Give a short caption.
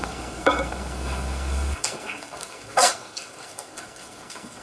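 Silicone whisk knocking and scraping against a glass mixing bowl while stirring madeleine batter, an irregular string of sharp clicks. After a last loud knock it turns much quieter.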